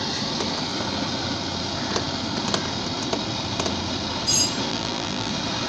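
Steady background noise with a few light clicks and one short clink about four and a half seconds in, as a car's plastic front bumper is handled and pressed into place.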